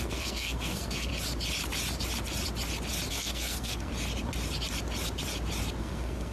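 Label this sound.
paintbrush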